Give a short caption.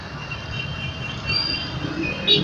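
HBU-20 diesel-electric locomotive approaching, its engine a low steady rumble that grows slowly louder.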